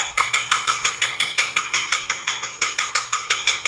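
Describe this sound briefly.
A metal fork beating eggs in a glass bowl.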